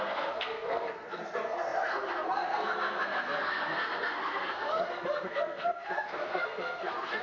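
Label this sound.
laughter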